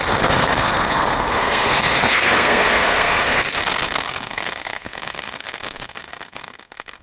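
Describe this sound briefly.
Aircraft-carrier novelty firework burning on the water.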